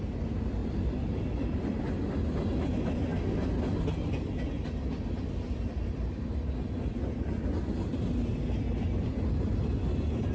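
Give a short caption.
Freight train cars rolling past at close range. Their steel wheels make a steady, loud rumble on the rail, with a fast run of clicks as the wheels pass over the joints.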